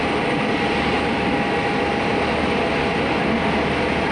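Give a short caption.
Bombardier DHC8-Q400 twin turboprop running at high power for takeoff: a steady engine and propeller noise with a constant hum tone.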